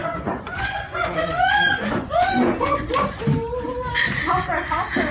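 Several people letting out high-pitched shrieks and squeals of excitement, in many short rising-and-falling cries that start suddenly and overlap throughout.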